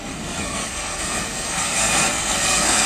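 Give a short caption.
Shammah Fireworks 'White House' ground fountain spraying sparks with a steady rushing hiss.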